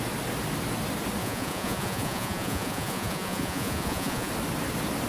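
Water pouring steadily over a low concrete weir into a pool: a constant, even rush of falling water.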